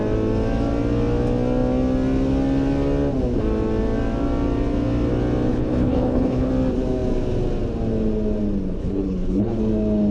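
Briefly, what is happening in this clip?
Stroked 1.9-litre Honda B18C four-cylinder with race cams and a custom header, heard inside the stripped cabin of a Civic EG6 driven hard on track.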